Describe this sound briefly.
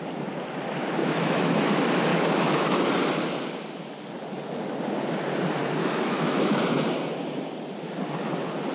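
Small waves breaking on a sandy beach. The surf swells and washes up the sand.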